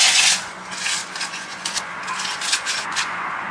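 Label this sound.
hand mixer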